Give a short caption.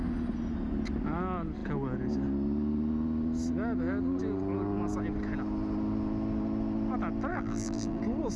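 Kawasaki Z800 inline-four engine heard from the rider's seat, its pitch swinging up and down with quick throttle changes in slow traffic.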